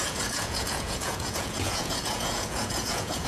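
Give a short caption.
Hand tool scraping and rubbing wet premix concrete against the mold and frame rails.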